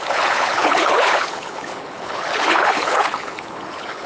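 Rushing water, a hiss with no steady pitch that swells and fades twice, about half a second in and again about two and a half seconds in.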